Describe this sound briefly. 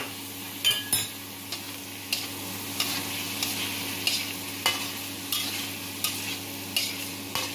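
Slotted metal spatula stirring and scraping potato, carrot and green peas around a wok.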